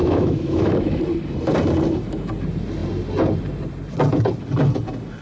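A car approaching along a drive with its engine running, a steady low hum that swells in loudness several times.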